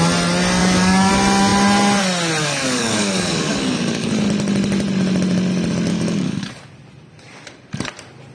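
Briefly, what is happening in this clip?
Kyoritsu Echo 209 brush cutter's 23 cc two-stroke engine idling.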